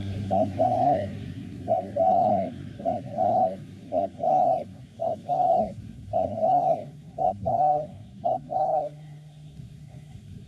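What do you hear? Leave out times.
Spotted doves cooing.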